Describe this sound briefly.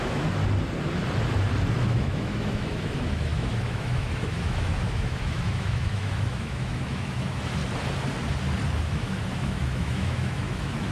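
Wind blowing steadily across the microphone, with small lake waves washing against the shore.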